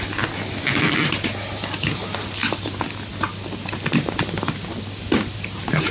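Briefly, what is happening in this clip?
Hands working the polycarbonate face shield of a Pyrotect racing helmet at its pivot post: scattered plastic clicks and handling rustle.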